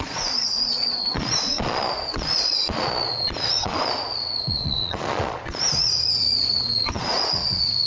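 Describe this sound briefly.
Fireworks firing one after another.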